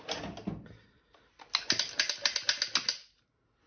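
The mechanism of a hand-held cannelloni filling gun clicking in a quick run for about a second and a half as it presses minced beef filling into a pasta tube. Fainter handling noises come just before it.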